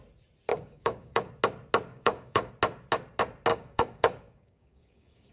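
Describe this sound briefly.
Hammer driving nails into wooden stair formwork boards.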